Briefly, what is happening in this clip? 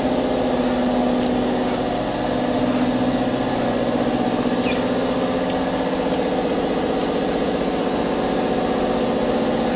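Pallet conveyor assembly line running: a steady machine hum from its drive motors that swells and eases slowly, with a couple of faint ticks.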